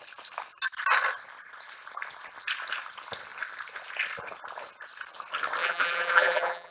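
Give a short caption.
Wet stirring of a simmering curry in a metal karahi: a metal spatula works through the liquid and scrapes the pan, with louder bursts of stirring scattered through.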